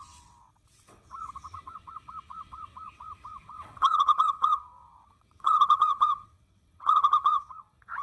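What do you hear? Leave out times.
Local zebra dove (perkutut) cooing.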